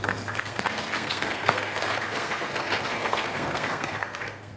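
Audience applauding: many hands clapping at once, dying away shortly before the end.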